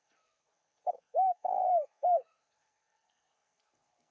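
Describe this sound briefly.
Caged spotted dove, a decoy bird, cooing.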